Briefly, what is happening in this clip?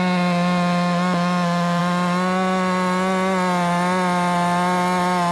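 Husqvarna 550 XP two-stroke chainsaw, fitted with an 8-pin .325 sprocket and full-chisel chain, revved up and down several times.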